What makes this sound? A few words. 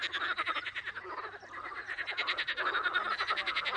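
frog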